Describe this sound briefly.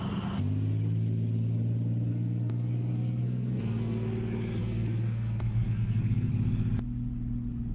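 Leopard 2A7V tank's diesel engine running steadily, its tone changing abruptly at several cuts between shots.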